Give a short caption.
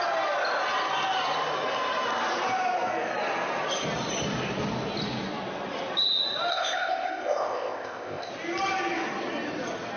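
Handball game in an echoing sports hall: the ball bouncing on the court with short knocks throughout, under players' and spectators' indistinct shouting.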